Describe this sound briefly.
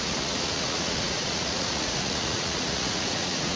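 A waterfall crashing into its plunge pool, heard close up as a loud, steady rush of falling water that never lets up.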